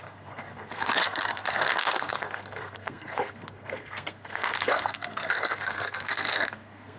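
Clear plastic bag of dried star anise crinkling as it is handled, in two bouts a second or two long, the second cutting off sharply.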